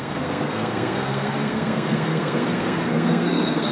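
Street traffic with a passing vehicle's engine hum that swells, loudest about three seconds in.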